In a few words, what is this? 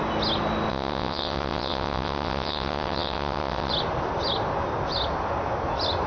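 animal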